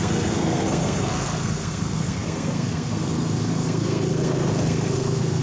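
A motor vehicle engine running with a steady low hum that swells a little about four seconds in.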